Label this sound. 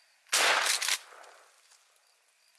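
shotgun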